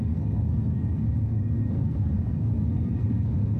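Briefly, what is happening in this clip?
CFM56-7B turbofan of a Boeing 737 at takeoff thrust, heard from the cabin over the wing.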